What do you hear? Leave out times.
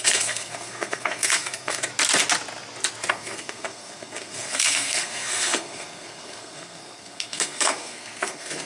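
Cardboard box being torn open and unpacked: irregular tearing and rustling of cardboard and plastic packaging.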